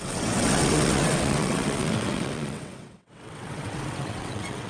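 A pickup truck's engine and tyre noise swells and fades as it drives past, then after a sudden cut about three seconds in gives way to steadier, quieter road noise of the truck driving.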